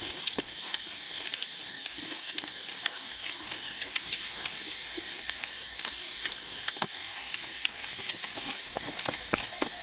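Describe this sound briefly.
Crisp fried crickets crackling and rustling as fingers pick through them in a woven bamboo basket, a dense run of small sharp clicks.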